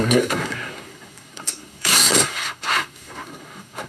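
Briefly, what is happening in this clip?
Mac Mini's plastic inner frame being pried out of its aluminium case with a putty knife: scraping and clicking.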